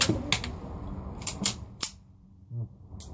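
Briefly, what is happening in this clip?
Sharp mechanical clicks and clacks of a Ruger LCP II .22 LR pocket pistol being handled: about half a dozen separate clicks at uneven intervals, none of them a shot.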